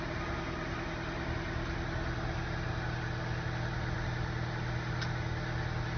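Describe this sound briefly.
The 575 hp Detroit Diesel engine of a 1997 Oshkosh T-3000 ARFF crash truck idling steadily, heard from inside the cab.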